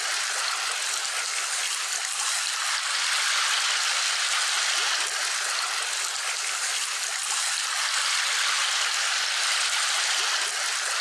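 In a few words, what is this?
stream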